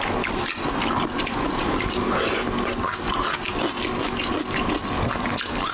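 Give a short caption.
Wet, dense crackling and clicking of a marinated red shrimp's shell being cracked and peeled by hand, and of chewing close to a clip-on microphone.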